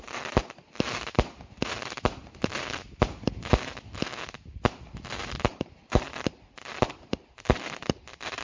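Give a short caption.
Consumer fireworks battery (cake) firing shot after shot.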